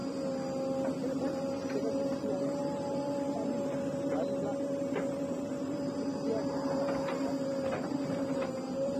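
JCB backhoe loader running at a steady speed while its backhoe arm digs and lifts soil: a steady hum with a higher tone over it, broken by a few sharp clicks and knocks.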